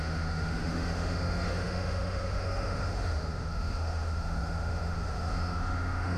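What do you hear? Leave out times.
150 cc single-cylinder sport motorcycle engine heard from onboard at speed, its note falling and climbing again with throttle and gear changes.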